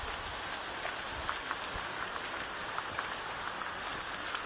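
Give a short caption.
Insects chirring in a steady high-pitched chorus.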